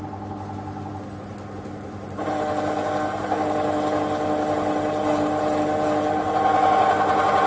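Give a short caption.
Small bench metal lathe spinning an electric motor armature at 460 rpm while the tool turns its copper commutator: a steady mechanical whine with several pitched tones.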